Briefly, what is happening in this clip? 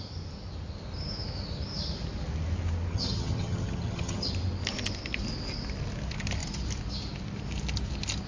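Cats eating from a pile of food, with scattered sharp clicks and crunches as they chew.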